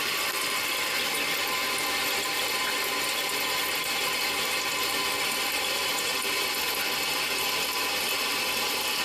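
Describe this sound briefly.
Toilet tank refilling through an old float-ball ballcock fill valve: a steady hiss of water that grows a little louder.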